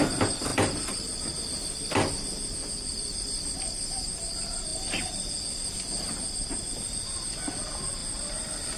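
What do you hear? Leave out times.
A steady, high-pitched chorus of night insects, crickets, running throughout.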